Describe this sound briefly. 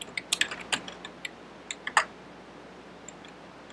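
Typing on a computer keyboard: two faint runs of key clicks.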